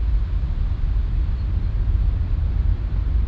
Mittags am kleinen Seeteil nahe zweier stark befahrener Strassen.
Verkehrsrauschen und eine Windböe in den Bäumen.
soundmap nrw: topographic field recordings & social ambiences
hofgarten, see an heinrich heine allee, 21 August, 10:57